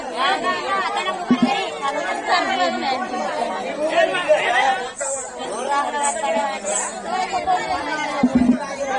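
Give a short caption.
People talking, voices overlapping in continuous chatter.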